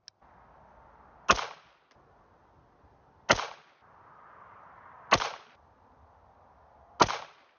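Four single shots from a 9mm Luger semi-automatic pistol fired at a slow, even pace about two seconds apart, each crack followed by a brief echo.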